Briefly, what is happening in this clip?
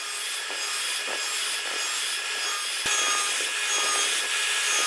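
Overhead saw with a dado blade cutting half-lap notches across a wooden board: a steady, even whine and rasp of the cut in two long stretches.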